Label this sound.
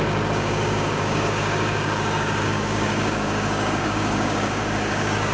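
diesel generator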